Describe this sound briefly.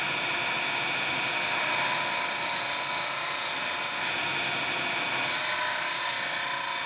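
Wood lathe running with a steady whine while a hand-held turning tool cuts a series of grooves into a spinning wooden spindle.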